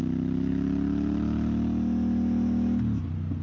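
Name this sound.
motorcycle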